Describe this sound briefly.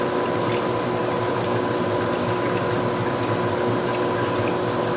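Reef aquarium running: steady bubbling, trickling water with a constant hum of fixed tones underneath.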